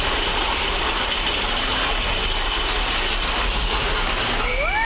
Roller Coaster Screams on Big Thunder Mountain in Disneyland